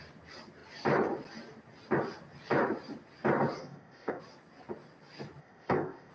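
A board duster wiping a whiteboard clean in about eight quick rubbing strokes, each starting sharply and fading fast, the loudest about half a second in and near the middle.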